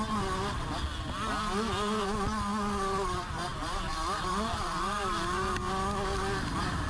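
Motocross bike engine heard from on board, revving hard under racing load, its pitch climbing and dropping again and again as the throttle is worked and gears change through the corners.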